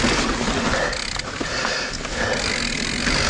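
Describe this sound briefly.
Full-suspension mountain bike, a 2021 Giant Reign Advanced Pro 29, riding down a red dirt and slickrock trail: tyres rolling and crunching over dirt and rock while the bike rattles.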